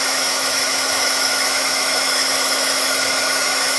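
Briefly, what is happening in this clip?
Embossing heat tool running steadily, its fan blowing hot air with a low hum, melting black embossing powder on black cardstock.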